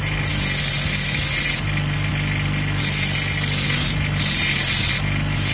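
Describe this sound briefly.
Bench grinder running with a wire brush wheel scrubbing rust and old paint off a steel adjustable spanner: a steady motor hum under a scratchy hiss that swells and fades as the spanner is pressed to the wheel and moved about.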